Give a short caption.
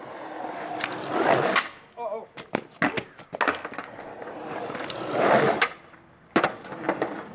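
Skateboard wheels rolling on concrete, broken by repeated sharp clacks and slams of the board striking the ground during tricks and a fall. Voices call out now and then.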